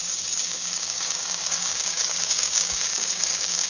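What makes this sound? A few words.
frying food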